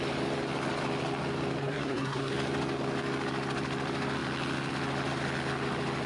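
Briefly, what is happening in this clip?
Robinson R44 helicopter running on the ground with its rotors turning.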